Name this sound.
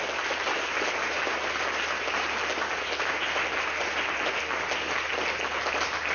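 applause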